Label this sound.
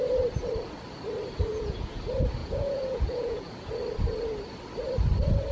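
dove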